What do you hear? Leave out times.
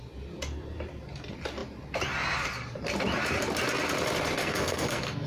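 Sewing machine stitching.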